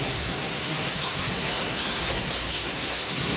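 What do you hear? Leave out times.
Heavy thunderstorm rain pouring steadily, with thunder rumbling underneath.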